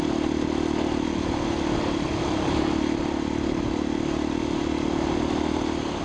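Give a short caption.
Honda XLR250's single-cylinder four-stroke engine running steadily under throttle as the motorcycle rides along a snowy track.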